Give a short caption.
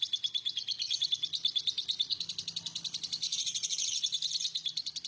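Caged lovebirds singing in a long, fast, unbroken stream of high chirps.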